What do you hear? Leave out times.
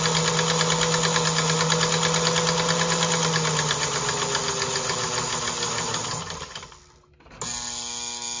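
Lionel 773 Hudson locomotive's electric motor and gearing running with the wheels turning free, a steady mechanical whirr.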